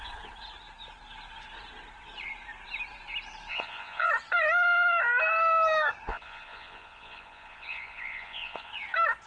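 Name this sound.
rooster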